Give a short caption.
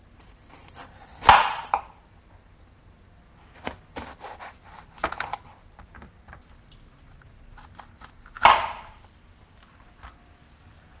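Chef's knife cutting a green bell pepper on a wooden chopping board.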